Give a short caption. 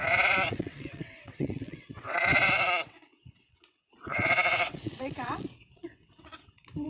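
Sheep and goats bleating.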